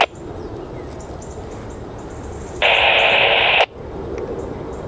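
Two-way radio scanner: a transmission cuts off with a squelch click, then low hiss. A few seconds in comes about a second of radio static that ends in a sharp click.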